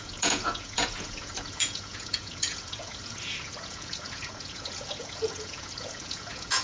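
Kitchen tap running into a stainless-steel sink during washing up, with sharp clinks and knocks of dishes now and then and a couple of louder clatters near the end.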